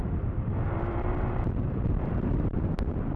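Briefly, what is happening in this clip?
Heavy wind rush on the microphone of a moving motorcycle cruising on a wet road.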